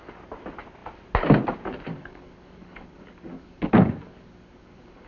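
A door being opened and shut, with a loud sound about one and a half seconds in and a bang about four seconds in, and fainter knocks between.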